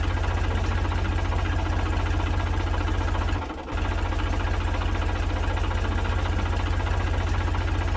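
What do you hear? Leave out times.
Tractor engine running steadily at idle.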